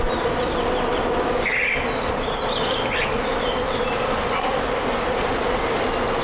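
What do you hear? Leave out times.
Natural swarm of honeybees buzzing in a steady, dense hum, with short high chirps over it at times.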